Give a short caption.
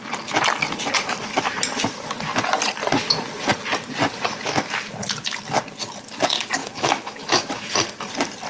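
Close-up eating sounds of two people chewing and crunching fresh vegetables, lettuce wraps and crisp cabbage kimchi, with short clicks of chopsticks against dishes.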